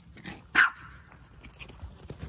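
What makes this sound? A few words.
dog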